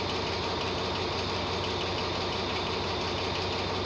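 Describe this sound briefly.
Diesel railway locomotive standing in a station and idling: a loud, steady engine drone with a constant whine over it, unchanging throughout.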